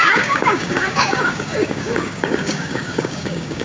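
Children's voices: a brief loud shout at the start, then faint scattered calls and light running footsteps on a dirt path as they run off and fade away.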